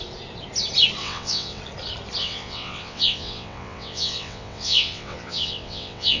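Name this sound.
bird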